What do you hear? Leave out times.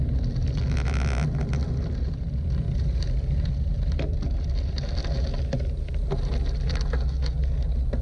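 Wind rumbling on the microphone of a bike-mounted action camera while a road bike rides along, with tyre noise and scattered clicks and knocks.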